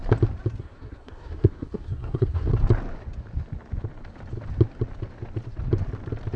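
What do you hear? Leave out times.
Mountain bike rattling and clattering down a rocky, rooty trail, heard close up from an on-bike camera: tyre rumble, chain and frame rattle, and many short knocks as the wheels hit rocks.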